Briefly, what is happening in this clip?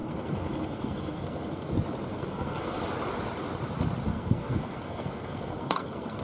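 A palm striking the cap of a glass beer bottle hooked on the edge of a concrete railing, to lever the cap off: a few short sharp knocks.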